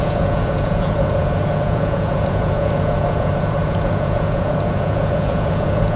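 A cargo ship's engine machinery running steadily: a low hum with a constant whine above it.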